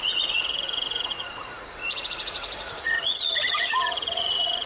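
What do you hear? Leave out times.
A chorus of many birds calling at once over a steady background hiss.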